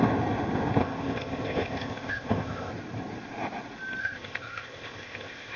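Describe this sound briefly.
Riding noise from a bike on a rough track, heard on an action camera: a low rumble of wheels and wind on the microphone, with rattling clicks and a few short high squeaks.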